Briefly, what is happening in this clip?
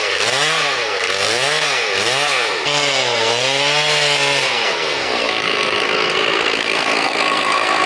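Stihl two-stroke chainsaw cutting along the top of a large log, its engine pitch dropping as the chain bites and rising again, over and over.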